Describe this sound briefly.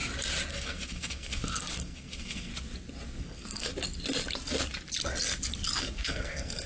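Close-miked chewing of boiled wontons and whole green bird's-eye chillies in spicy broth: wet mouth smacks and sharp crunchy clicks in quick succession.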